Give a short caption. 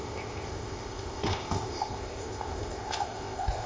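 A few scattered short clicks and light knocks over a low, steady background hiss.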